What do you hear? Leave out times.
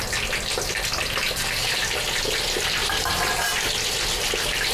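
Fish-sauce-marinated chicken wings sizzling as they deep-fry in hot oil in a metal wok. The hiss grows steadily louder as more pieces go into the oil, with a few sharp clicks from the metal spatula against the wok.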